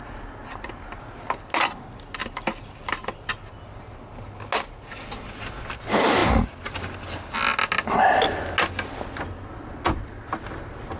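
Handling noise from a plastic dash warning-light panel being worked with a screwdriver: scattered sharp little clicks and taps of plastic and metal, with a brief louder rustle about six and a half seconds in.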